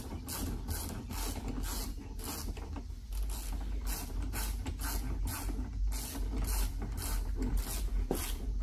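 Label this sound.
ratchet wrench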